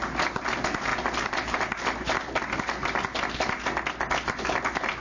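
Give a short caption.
A roomful of people applauding at length, many hands clapping at once in a dense, even patter: a standing ovation.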